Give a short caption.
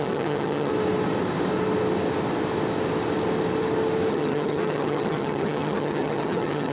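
Airliner cabin noise on approach to landing: a steady drone of engines and rushing air.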